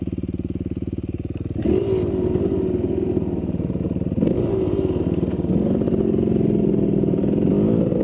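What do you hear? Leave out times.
GasGas 300 dirt bike engine idling.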